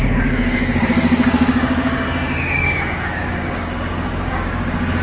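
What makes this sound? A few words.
bus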